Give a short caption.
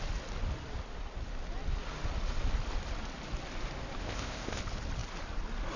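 Small sea waves washing and splashing against concrete shore-protection blocks, with wind rumbling on the microphone.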